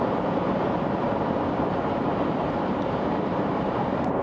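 Steady road and engine noise inside a car's cabin at highway speed.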